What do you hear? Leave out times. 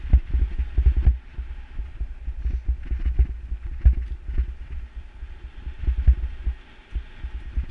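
Wind buffeting an action camera's microphone as a mountain bike descends a dirt singletrack, with frequent knocks and rattles from the bike over bumps and a light hiss of tyres on dirt and dry leaves.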